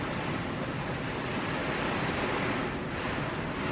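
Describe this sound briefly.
Heavy storm rain pouring down, a loud, steady hiss of a downpour.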